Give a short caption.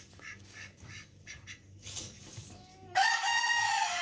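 Domestic poultry calling: a few soft, short calls.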